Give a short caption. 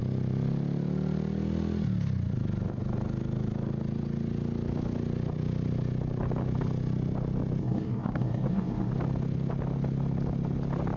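Small engine of a canopied motorcycle taxi running under way.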